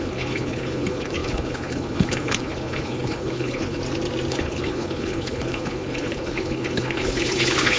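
Pork belly frying in its own rendered fat in a wok, sizzling steadily with scattered pops and crackles as the fat spatters; the sizzle grows louder about six and a half seconds in.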